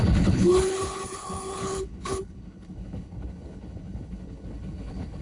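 Steam whistle of the New Zealand Railways Wa class locomotive Wa 165: one long blast of about a second and a half, opening with a burst of steam hiss, then a short second blast. Before it, the moving locomotive is heard running loudly with a low rumble; after the whistle, a quieter rumble goes on.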